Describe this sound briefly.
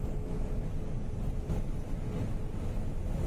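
Fully loaded truck's engine running steadily, with road noise, heard from inside the cab. A whine comes and goes several times over the rumble.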